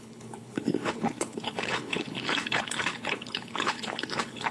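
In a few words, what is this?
chewing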